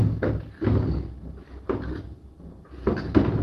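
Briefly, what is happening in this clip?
Large EVE LF280 prismatic LiFePO4 cells being lowered and slid into a battery box, giving a run of knocks and short scrapes as they bump against neighbouring cells and the box walls.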